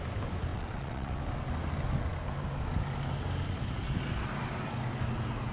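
Wind rushing over the microphone of a camera on a moving bicycle, a steady low rumble, with road traffic passing alongside.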